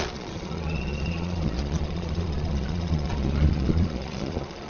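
A train's diesel engine running with a steady low drone. A brief high squeal comes about a second in.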